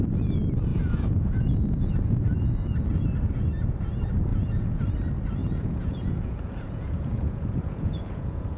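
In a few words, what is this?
wind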